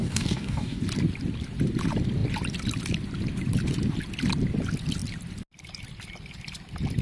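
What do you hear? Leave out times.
Battered fish pieces deep-frying in a wok of soybean oil, a steady high sizzle.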